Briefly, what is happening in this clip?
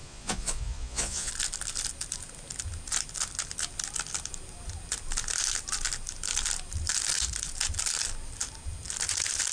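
Plastic 3x3 speedcube being turned very fast by hand.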